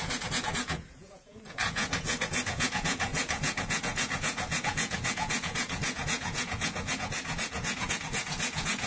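Hand cutting through the ceiling board from above, a saw or blade worked back and forth in quick even strokes, about four a second, with a short pause about one and a half seconds in.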